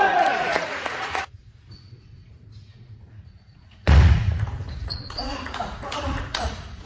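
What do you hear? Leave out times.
Table tennis rally in a large hall: the celluloid ball clicking off bats and table.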